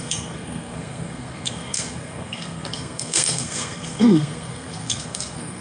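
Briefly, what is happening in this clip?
Boiled crawfish shells cracking and snapping as they are peeled by hand: scattered crisp clicks.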